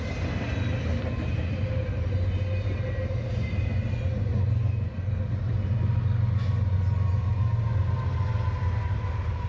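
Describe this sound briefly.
Loaded double-stack intermodal freight cars rolling past on the rails.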